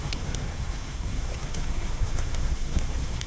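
Computer mouse buttons clicking, a dozen or so short sharp clicks at irregular spacing, some in quick pairs, over a steady low hum.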